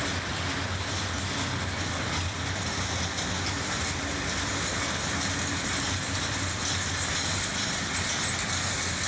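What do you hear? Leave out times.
Container flat wagons of a long freight train rolling past, a steady loud rumble of wheels on rail with scattered clicks as the wheels cross rail joints.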